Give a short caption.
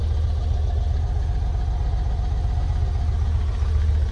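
Yamaha XV1900 cruiser's 1854 cc air-cooled V-twin idling through its exhaust, in two recordings.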